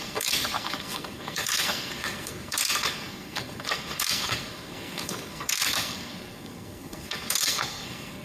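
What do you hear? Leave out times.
Ratcheting wrench tightening a nut and bolt.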